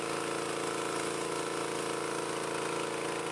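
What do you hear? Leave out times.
Small petrol engine running at full throttle, driving a high-pressure diving compressor as it fills a scuba cylinder.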